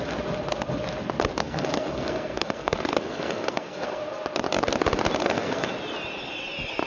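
Firecrackers going off in rapid, irregular crackling strings. About five and a half seconds in they die down and a steady high-pitched whistling sound takes over.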